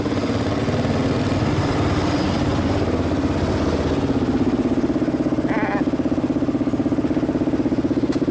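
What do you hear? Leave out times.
Motorcycle engine running at low revs while creeping through traffic, with a steady, even pulsing.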